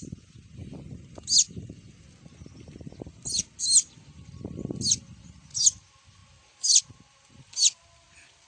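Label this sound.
bird chick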